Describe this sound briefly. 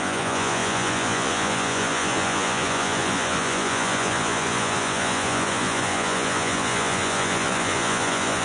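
River rapids rushing steadily over and between boulders, a constant roar of white water.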